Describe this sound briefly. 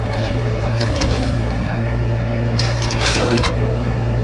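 Pickup truck engine running at a steady low drone while driving slowly over a rough dirt trail, with a few sharp knocks and creaks as the truck rides over bumps.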